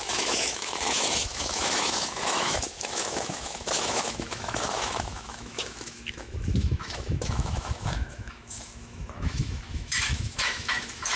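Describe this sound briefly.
Footsteps on gravel and the clicking and rattling of keys and a padlock on a folding metal scissor gate.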